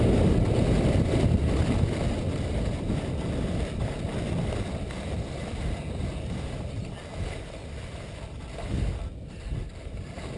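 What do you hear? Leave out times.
Wind buffeting a GoPro microphone, together with the rumble of a sled's runners on groomed snow, during a fast luge run: a steady low rushing rumble.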